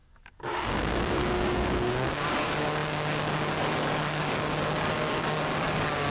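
Electric brushless motor and propeller of an RC Super Cub model plane, running on a 3-cell LiPo, heard from a camera on board the plane under very loud wind rush. A click at the very start, then the noise comes in suddenly; the motor's hum steps up in pitch a little over one and a half seconds in.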